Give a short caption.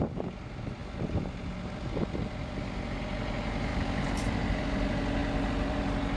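A Daewoo four-cylinder diesel engine of a 1995 Daewoo DH50 mini excavator running with a steady hum.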